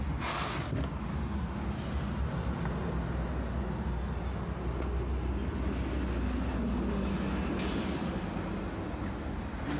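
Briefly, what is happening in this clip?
Hyundai three-axle dump truck's diesel engine idling steadily.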